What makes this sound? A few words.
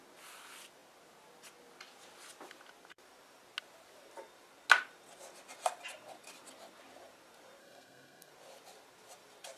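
leather rubbing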